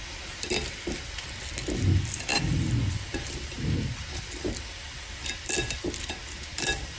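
Wooden fork cutting through a crispy pan-fried courgette fritter on a ceramic plate: soft crunching and crackling of the fried crust, with a few sharp clicks as the fork meets the plate, the loudest two near the end.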